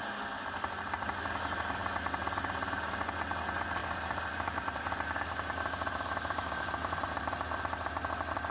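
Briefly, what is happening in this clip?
Small two-stroke motorized-bicycle engine running steadily while riding along, holding a fairly even speed with only slight rises and dips in revs.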